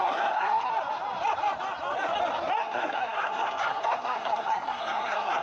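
A large crowd of people laughing loudly together on cue: deliberate group laughter done as a laughter-yoga exercise, many voices overlapping into one steady mass.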